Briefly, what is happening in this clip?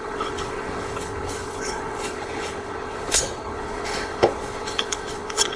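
Metal hand tools clinking and clicking against each other and the vehicle as radiator bolts are worked on with a 12 mm socket. There are scattered sharp clinks.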